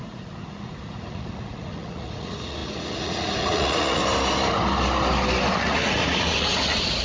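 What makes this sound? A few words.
light-rail train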